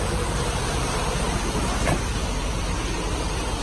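Steady rumbling vehicle noise from idling trucks, with a single sharp knock about two seconds in.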